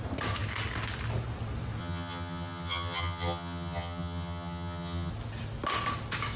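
Scattered sharp metal clinks and knocks of tools and brake parts being handled during a brake pad change, the loudest about five and a half seconds in, over a steady low hum.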